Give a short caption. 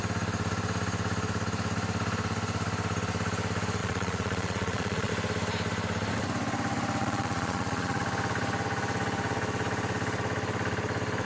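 A small engine running steadily with a fast, even throb.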